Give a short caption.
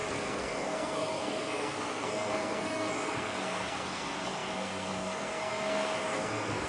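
Upright bagless vacuum cleaner running steadily with a constant motor whine as it is pushed across a plush rug.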